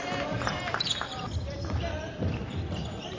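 A basketball being dribbled on an indoor court floor, repeated sharp bounces, with players' voices calling out on the court.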